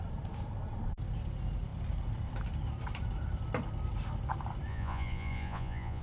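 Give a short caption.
Duck eggs clicking and knocking as they are handled into a plastic crate, a handful of sharp knocks scattered through, over a steady low rumble. Poultry call now and then.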